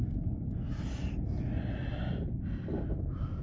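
A person breathing hard, about four heavy breaths, over a steady low rumble.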